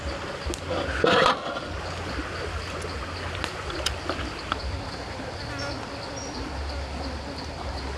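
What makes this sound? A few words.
stream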